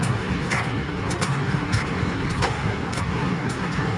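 Steady background noise with a low hum, broken by scattered light clinks at irregular intervals.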